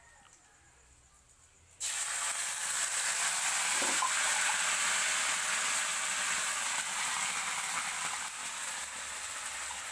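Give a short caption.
Ingredients hitting hot garlic oil in a wok.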